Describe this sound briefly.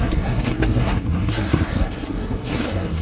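2015 Norco Range enduro mountain bike running fast down a rough dirt trail: tyres on dirt, the bike rattling and clicking over bumps, and a heavy low rumble of wind on the microphone. Among the rattles is a noise that the rider puts down to a slightly warped brake rotor.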